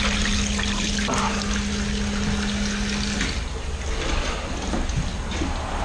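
Parts washer pump running with solvent trickling and splashing as a part is rinsed, with one sharp knock about one and a half seconds in; the pump hum and flow stop about three and a half seconds in.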